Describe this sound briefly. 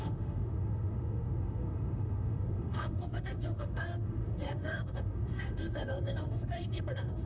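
Steady low road and engine noise inside the cabin of a moving car.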